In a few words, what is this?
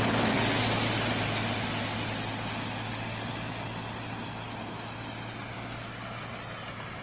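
vehicle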